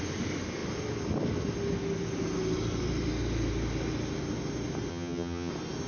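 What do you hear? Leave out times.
Streetcar running on its rails, heard from inside: a steady rumble of wheels and motor.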